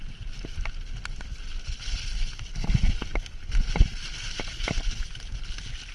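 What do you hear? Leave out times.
Mountain bike ridden along a muddy woodland trail: tyres rolling through mud and leaf litter, with a steady rumble of wind on the camera microphone. Frequent sharp knocks and rattles from the bike as it hits bumps.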